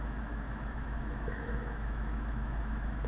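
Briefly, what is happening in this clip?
A steady low hum over faint background hiss in a pause between narration.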